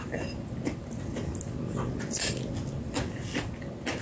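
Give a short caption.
Metal fork tapping and scraping on a plate as food is picked up: a few light clicks.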